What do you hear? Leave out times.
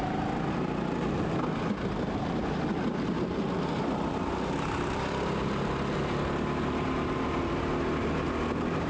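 Onboard sound of a Kombikart Eco's 6.5 HP, 200cc four-stroke kart engine (GX200 type) running under race load. Its note rises and falls as the kart speeds up out of corners and slows into them.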